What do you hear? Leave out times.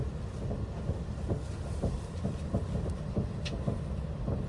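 Steady low rumble of a moving public-transport vehicle heard from inside its passenger cabin.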